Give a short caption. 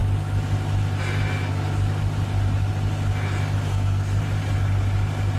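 Skid-steer loader engine running steadily.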